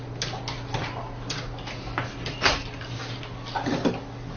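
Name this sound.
circuit board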